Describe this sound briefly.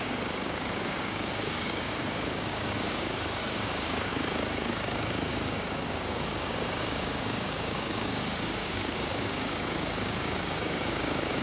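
Airbus H135 (EC135) medical helicopter running on the ground with its rotor turning before lift-off: a steady rush of rotor noise with a thin, high turbine whine over it.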